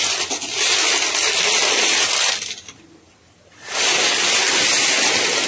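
Rustling of a silk Banarasi saree being unfolded and handled. The rustle cuts out completely for about a second near the middle, then resumes.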